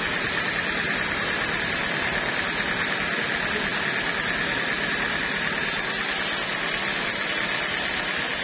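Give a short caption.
Band sawmill running, its blade sawing lengthwise through a squared teak block in one steady, unbroken cut with a high-pitched edge.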